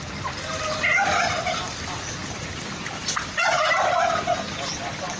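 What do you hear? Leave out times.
Turkeys gobbling in short, scattered bursts, with a few sharp clicks between them.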